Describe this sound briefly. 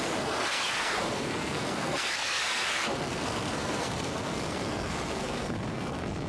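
Loud, steady roar of freefall wind blasting a helmet camera's microphone during a skydive.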